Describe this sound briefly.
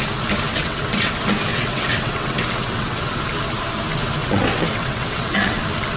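Cabbage and carrots sizzling steadily in a wok as rice noodles (bihon) are tipped in from a bowl, with a few sharp knocks.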